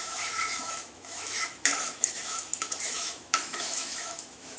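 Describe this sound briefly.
Wooden spatula scraping and knocking against a nonstick kadai while spreading hot oil around the pan, in several bouts.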